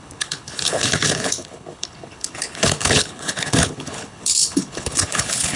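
Cardboard shipping box being opened by hand: packing tape tearing and the cardboard rustling and knocking in scattered clicks and crinkly scrapes.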